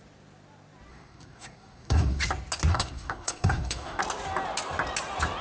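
Table tennis rally: a plastic ball clicking sharply off rackets and table in quick, irregular succession. It starts about one and a half seconds in after near silence, and the first hit is the loudest.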